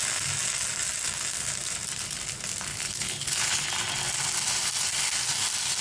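Batter sizzling in the hot oiled cups of a cast kuzhi paniyaram pan as it is ladled in, a steady high sizzle with a brief crackly dip about halfway through.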